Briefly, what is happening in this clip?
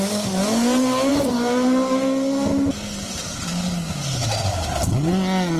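Rally car engines revving hard as the cars race past one after another, the pitch climbing and dropping again and again through gear changes and lifts for corners. The sound breaks off abruptly several times as one car gives way to the next.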